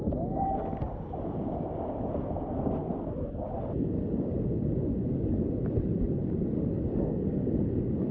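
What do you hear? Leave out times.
Rushing river rapids heard muffled through an action camera's waterproof housing, gurgling and sloshing as the kayak runs whitewater and the camera goes under.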